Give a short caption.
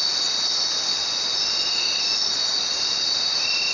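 Steady high-pitched drone of rainforest insects.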